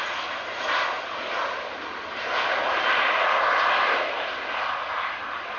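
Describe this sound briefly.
Dassault Falcon 2000 business jet's twin turbofan engines spooling up to takeoff power.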